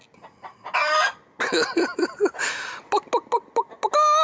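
A chicken clucking in quick short notes, broken by several loud, longer squawks.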